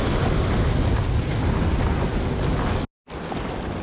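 Wind buffeting an action-camera microphone with a rumbling rush, over choppy water. The sound cuts out for a moment about three seconds in, then the wind noise resumes.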